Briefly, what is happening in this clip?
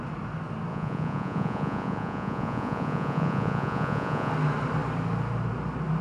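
Steady street traffic heard from a stationary double-decker tram.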